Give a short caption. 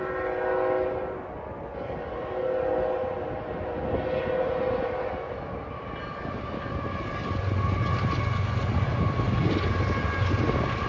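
Union Pacific freight train led by ET44AH and AC45CCTE locomotives.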